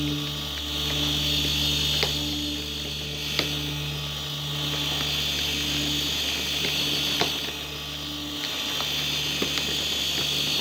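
A model-layout magnet chain drive running: a steady electric hum and high whine from its motor, with a sharp light click every second or so as the chain carries the model cars along.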